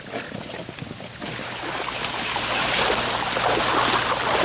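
Water splashing and sloshing, as of people wading through a stream. The noisy wash builds after about a second and a half, with a faint steady low hum under it.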